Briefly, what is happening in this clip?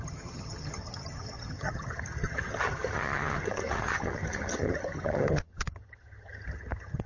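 River water splashing and sloshing around a camera held at the surface by a swimmer.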